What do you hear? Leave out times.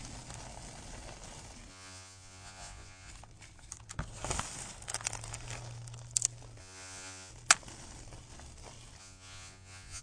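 Fingers pressing into and crumbling gym chalk topped with cornstarch: a soft, uneven crunching and crumbling.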